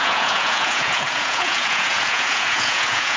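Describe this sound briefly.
Studio audience applauding, a dense steady clapping.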